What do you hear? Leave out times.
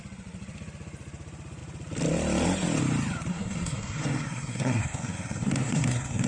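Trials motorcycle engine running at a low idle.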